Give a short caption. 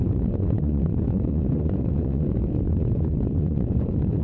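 Mazda MX-5's four-cylinder engine pulling hard.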